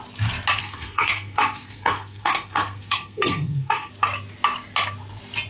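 Wooden spoon knocking and scraping against a small ceramic bowl and the pot as chopped onion is tipped out into hot oil: a long run of short, sharp taps at about three a second.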